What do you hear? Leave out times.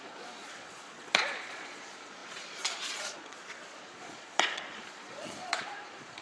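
Street clash with tear gas.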